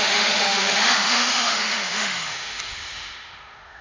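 Quadcopter drone's propellers whirring as it hovers low, then the buzz falls in pitch and fades over about two seconds as the drone sets down and its motors spin down.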